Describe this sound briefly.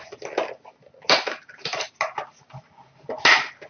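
Hands handling a plastic-cased trading card and cardboard card boxes and packaging.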